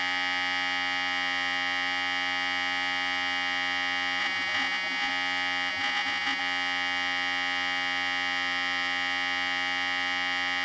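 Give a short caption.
Electric hair clippers running steadily: an even, unchanging buzz.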